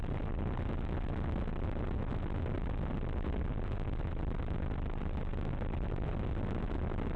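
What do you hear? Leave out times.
Steady, loud rush of wind and propeller noise from a model airplane in flight, picked up and overdriven by its onboard camera's microphone.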